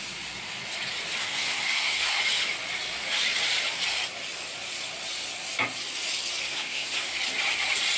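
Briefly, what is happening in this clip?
Water jet from a copper-tube spray nozzle hissing against the aluminium fins of a split-type aircon's evaporator coil as it is rinsed clean, swelling and fading as the jet is swept across the coil.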